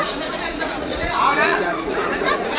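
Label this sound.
crowd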